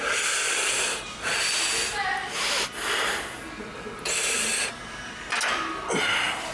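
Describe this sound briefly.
A man taking a series of hard, forceful breaths, about seven in all, as he braces under a loaded barbell before lifting.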